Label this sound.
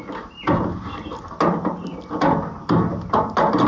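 wire terminals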